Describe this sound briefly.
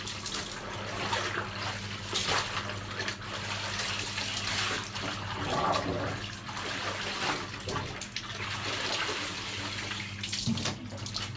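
Clothes being worked by hand in a plastic bucket of water.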